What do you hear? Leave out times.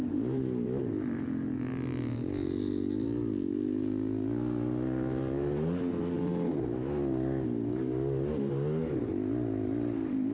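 Motocross dirt bike engine revving hard, its pitch repeatedly rising and falling with the throttle.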